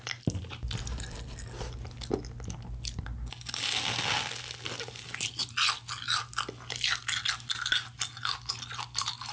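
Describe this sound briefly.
Crunchy bites and chewing of a glazed fried chicken drumstick: dense crackling of the fried crust, with louder crunches a few times along the way.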